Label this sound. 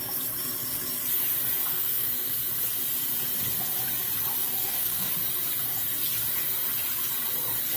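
water tap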